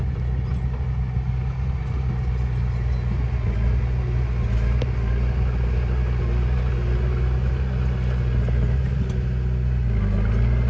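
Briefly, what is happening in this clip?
Diesel engine of a small crawler bulldozer running steadily as it pushes soil, now and then dipping briefly in pitch and level as the load changes.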